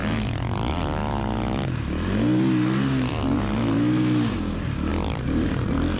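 Snowbike engine revving, its pitch rising and falling again and again as the throttle is worked.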